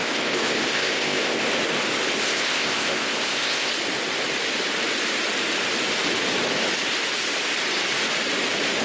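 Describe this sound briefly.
Ocean surf washing onto a beach: a steady hiss of water that swells and eases now and then.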